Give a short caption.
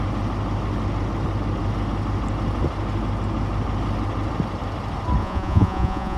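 Class 43 HST power car's MTU diesel engine idling at the platform, a steady low hum.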